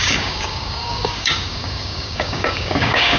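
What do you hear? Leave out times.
Irregular clinks and knocks of hard objects being handled.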